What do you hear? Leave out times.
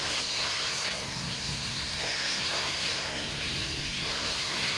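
Compressed air hissing from a hose-fed blow gun, swelling and dipping without stopping, as it blows residual coating powder out of a powder-coating booth's steel funnel during a colour change.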